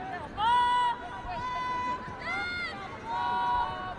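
Women lacrosse players shouting short, high-pitched calls to each other during play, four or so drawn-out calls in quick succession. The loudest come about half a second in and again near the end.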